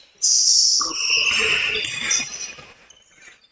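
Court sound of a basketball game in a gym: sneakers squeaking on the floor and a basketball bouncing, fading out in the second half.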